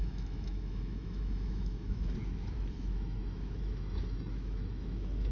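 SUV driving slowly over dirt ground, heard from inside the cab with a window down: a steady low engine and road rumble.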